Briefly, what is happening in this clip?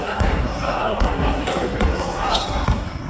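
Basketball game play on a hardwood court in a large gym hall: the ball bouncing again and again as it is dribbled, with players calling out to each other throughout.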